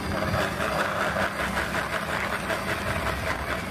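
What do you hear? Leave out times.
Plastic toy police jeep pushed by hand along a concrete wall ledge.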